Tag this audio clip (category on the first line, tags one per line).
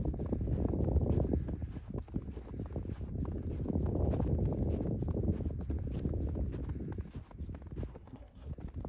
Soundscapes > Nature
footstep
breath
walking
snow
step
footsteps